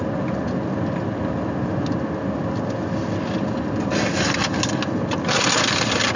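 A steady low hum in a car cabin, then crinkling and rustling of a fast-food paper bag or sandwich wrapper in two short bouts, about four seconds in and again a second or so later.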